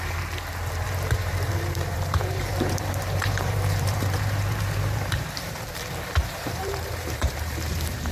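A hand tool striking stony soil in sharp knocks, roughly one a second. Under it is a low steady rumble that stops about halfway through.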